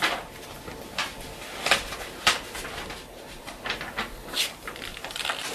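Loose sheets of paper rustling and crackling as pages are handled and turned, in an irregular run of short crisp sounds, the sharpest ones a little over one and a half seconds in and again about half a second later.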